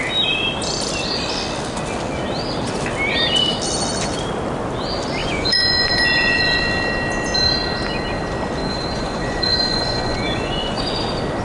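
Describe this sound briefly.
Garden ambience of birdsong chirps over a faint steady hiss.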